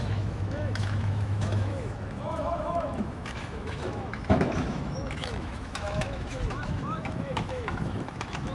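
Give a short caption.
Roller hockey play: inline skate wheels rolling on the rink surface, with frequent sharp clacks of sticks and puck.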